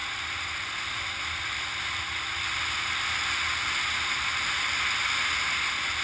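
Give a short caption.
Motorcycle riding at speed: wind rushes over the microphone above a steady low engine drone.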